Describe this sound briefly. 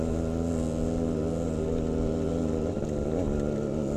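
Small two-stroke motorcycle engine running under way on a rough gravel track.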